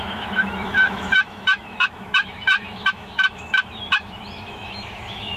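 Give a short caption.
Wild turkey calling.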